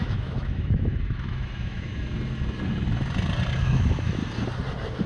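Jeep Wrangler engine running at low revs as the four-wheel-drive crawls over bedrock, with a few short knocks.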